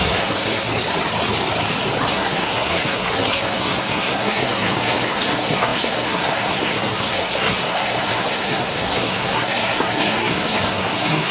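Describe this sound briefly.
Steady rain falling on leaves and potted plants, an even hiss scattered with many small drop hits.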